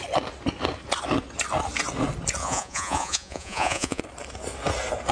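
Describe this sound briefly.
Soft, snow-like crushed ice crunching as it is bitten and chewed close to the microphone and scooped by hand from the mound: a dense, rapid run of crisp crunches.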